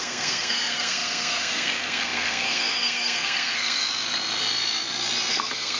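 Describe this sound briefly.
Table saw cutting through a wooden board, a steady rasping run with a wavering high whine from the blade.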